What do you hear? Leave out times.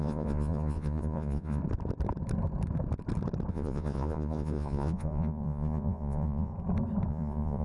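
Mountain-bike ride noise: a dense low rumble of wind and vibration with many sharp rattles and knocks as the bike runs down a rough dirt singletrack.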